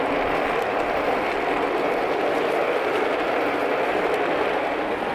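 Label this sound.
rail trolley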